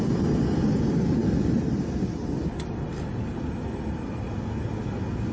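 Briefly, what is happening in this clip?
Steady road traffic noise from passing vehicles.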